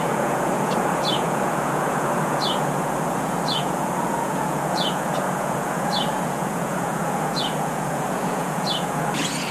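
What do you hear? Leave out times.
Songbirds calling over a steady outdoor rush.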